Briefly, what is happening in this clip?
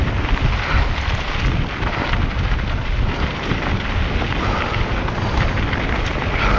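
Mountain bike descending fast over rough, rocky ground: wind buffeting the microphone, with tyres crunching and the bike rattling in a steady run of clicks and knocks.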